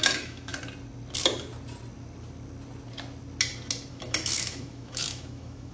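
Ratchet wrench clicking in a series of short bursts as the bolts fastening a new fan motor to its metal mounting plate are tightened, over a steady low hum.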